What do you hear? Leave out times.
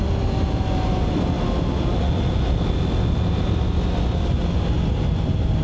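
Honda CB650R's inline-four engine running at a steady cruise.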